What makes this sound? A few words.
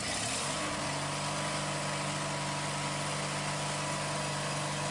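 lawn mower engine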